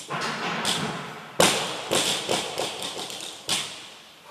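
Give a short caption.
Loaded barbell with bumper plates set down on a rubber gym floor over and over during deadlift reps.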